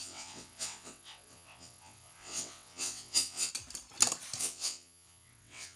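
Toy poodles scampering on a hard floor: irregular sharp clicks of their claws, with a few short breathy dog sounds.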